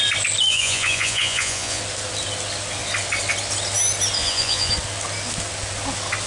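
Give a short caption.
Small birds chirping and twittering, with several quick runs of three or four short clicks and a steady low hum underneath.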